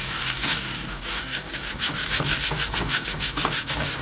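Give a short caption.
Steel wool scrubbing the inside of a bronze mortar cup wet with vinegar: a rapid, rasping rub of many quick strokes, cleaning off the tarnish.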